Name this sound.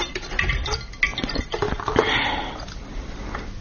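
plastic bottle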